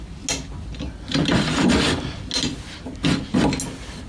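The height-adjustment crank of a Grizzly G0458Z drum sander being turned to lower the table: several sharp clicks and knocks with scraping from the stiff adjustment mechanism.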